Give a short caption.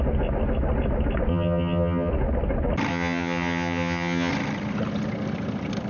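Small boat's outboard motor running steadily at low trolling speed, a constant even hum.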